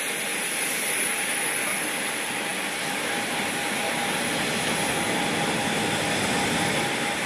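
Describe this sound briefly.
Steady engine noise with a constant high whine.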